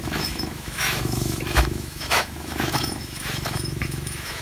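Domestic cat purring steadily while being brushed, with several soft brush strokes swishing through its fur.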